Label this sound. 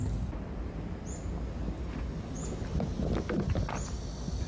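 chirping animal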